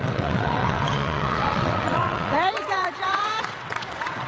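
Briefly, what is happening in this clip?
Basketball dribbled and bouncing on a hardwood gym floor during a children's game, with many voices from players and spectators echoing in the hall.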